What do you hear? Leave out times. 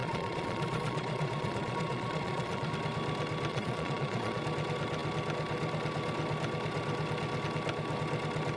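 Electric sewing machine running continuously while top-stitching a fabric lanyard.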